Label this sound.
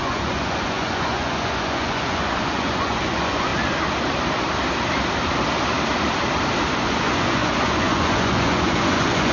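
ocean waves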